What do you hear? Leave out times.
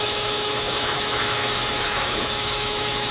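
Shop vacuum running steadily, blowing air out through its hose to clear dust from a desktop PC case: an even rush of air with a steady motor whine over it, and small shifts in pitch now and then as the hose is moved.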